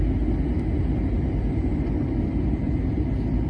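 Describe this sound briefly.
Steady low roar inside the cabin of an Airbus A321-200 on final approach: engine and rushing-air noise heard from a window seat, with a faint steady whine above it.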